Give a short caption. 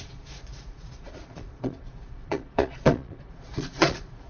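A cardboard card box being opened by hand: a folding knife cutting the seal.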